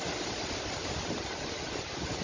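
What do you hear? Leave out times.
Steady, unbroken rush of the Benang Stokel waterfalls' water crashing onto the rock pool at their foot.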